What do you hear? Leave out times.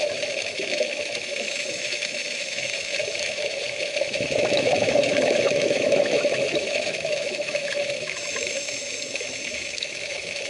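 A scuba diver breathing through a regulator, heard underwater.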